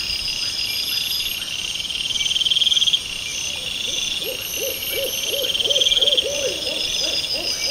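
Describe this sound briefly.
Night chorus of chirping insects, repeating in a regular pattern.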